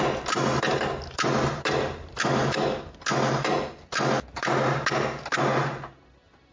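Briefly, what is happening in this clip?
Slide-hammer puller knocking the lower steering-head bearing race out of a Bajaj Pulsar NS 200's frame.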